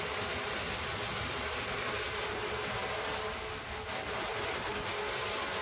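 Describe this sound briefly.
Water spraying from a garden-hose spray nozzle onto a painted car fender, a steady hiss of spray splashing on the panel as the clay-bar lubricant is rinsed off.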